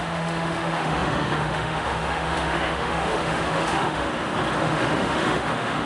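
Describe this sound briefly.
Steady drone of a commercial gillnet fishing boat's engine, heard from its enclosed work deck.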